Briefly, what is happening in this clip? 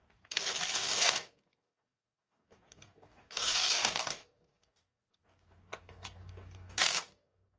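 DeWalt cordless impact driver running in the regulator rectifier's mounting bolts in several short bursts of rapid rattling impacts.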